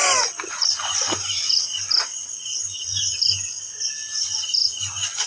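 Crickets chirping: a steady high trill with short louder chirps about once a second. A brief human voice with falling pitch sounds at the very start.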